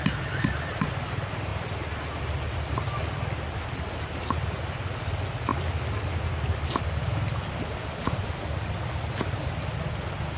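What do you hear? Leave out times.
Cleaver chopping green onions on a wooden cutting board: after a brief dropout to silence, three sharp knocks in quick succession.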